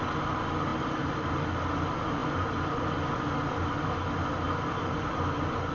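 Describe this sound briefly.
Manual lathe running as a brazed carbide tool on a boring bar bores out the centre hole of a cast iron handwheel, a steady machine hum with a cutting noise.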